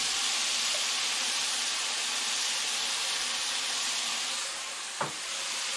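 Beef sizzling steadily in a hot frying pan, with a single sharp tap, like a utensil on the pan, about five seconds in.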